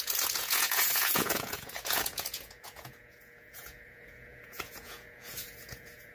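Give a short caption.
Foil wrapper of a Magic.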